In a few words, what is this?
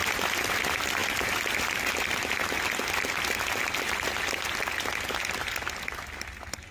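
audience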